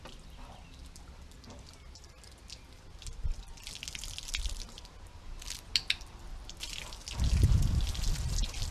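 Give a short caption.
Water from a garden hose spraying onto a horse and splattering on wet paving stones, in two spells.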